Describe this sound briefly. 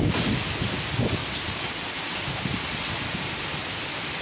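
Steady rain in strong wind, a continuous even hiss of falling rain.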